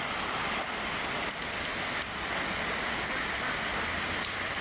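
A steady hiss with a few faint clicks and rustles as plastic wiring connectors and wires of an electric bicycle's controller harness are handled.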